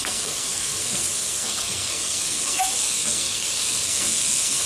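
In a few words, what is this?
hiss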